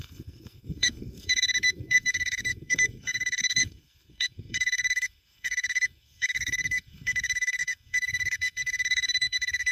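Handheld metal-detecting pinpointer sounding its alert, a high buzzing tone that pulses rapidly and cuts in and out in repeated runs as the probe is worked through the loose soil. The alert signals metal close to its tip. Soft scraping of dirt runs underneath.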